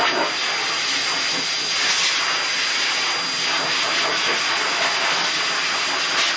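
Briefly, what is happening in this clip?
Professional high-velocity dog dryer blowing a steady, really loud rush of air through its hose, with a thin high whine running over the hiss.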